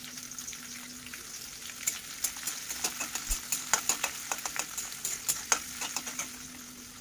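Chopped onions sizzling in hot oil in a steel kadai, frying until they turn reddish. From about one and a half to six seconds in, a spatula stirring them clicks and scrapes against the pan.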